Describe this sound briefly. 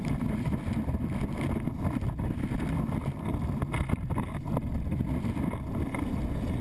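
Steady rush and spray of lake water against a wakeboard as it is towed across the water, heard from a camera housing mounted on the board, with wind on the microphone.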